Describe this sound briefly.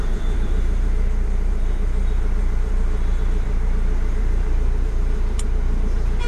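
Hyundai i20 engine idling steadily, heard from inside the cabin, running cold just after starting.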